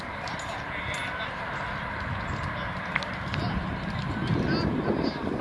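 Indistinct distant voices over a steady low outdoor rumble, growing louder over the last couple of seconds, with a few faint clicks.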